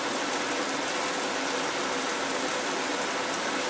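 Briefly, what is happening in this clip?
Steady heavy rainfall, an even unbroken wash of noise with a faint steady hum running under it.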